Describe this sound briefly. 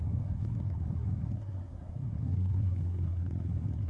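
Kawasaki W800's air-cooled 773 cc parallel-twin engine running through its stock exhaust while the bike is ridden. The engine note is steady.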